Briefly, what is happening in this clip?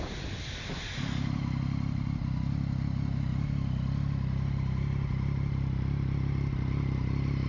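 Pressure-washer spray hissing steadily as the lance rinses foam off a motorcycle.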